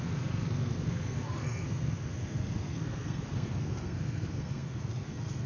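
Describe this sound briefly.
Steady low outdoor rumble of wind and distant traffic noise.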